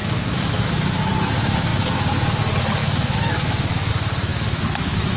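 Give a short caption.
Outdoor forest background: a steady low rumble under a thin, steady high-pitched whine.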